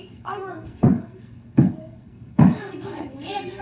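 Three heavy thumps about three-quarters of a second apart as children wrestle on a rug-covered floor, with children's voices between them.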